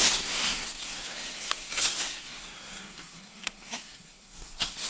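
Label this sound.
plastic bag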